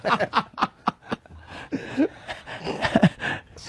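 Men laughing and snickering in short bursts, quieter and more scattered after the first second or so.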